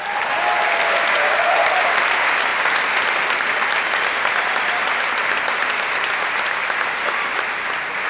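Large audience applauding loudly, the clapping swelling in the first second or two and then slowly tapering off.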